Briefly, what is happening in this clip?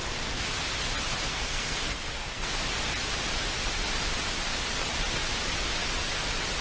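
Steady, even hiss with no distinct events.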